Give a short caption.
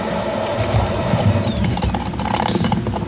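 Small irregular clicks, taps and scrapes of screws being backed out and the tweeter being worked loose from the speaker's front baffle, over a steady low background hum.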